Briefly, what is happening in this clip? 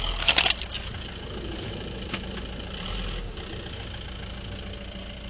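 A mobile phone breaking apart on paving stones.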